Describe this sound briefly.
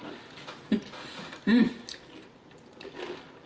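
A few soft mouth and handling clicks close to the microphone.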